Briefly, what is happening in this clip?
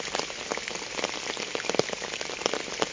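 Steady rain falling on a surface, a constant hiss with many separate drops striking as sharp ticks.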